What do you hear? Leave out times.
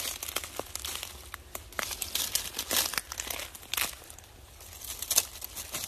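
Footsteps crunching and crinkling through dry leaf litter and brush, irregular and uneven.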